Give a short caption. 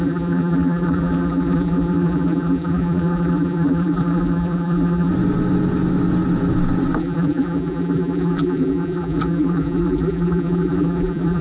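Steady rumble and hum of an Airbus A320 airliner cabin.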